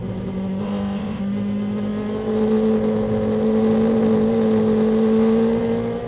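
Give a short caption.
Lexus IS-R race car's engine heard from inside the cabin, running at low, fairly even revs that rise and dip only gently while the car coasts out of gear.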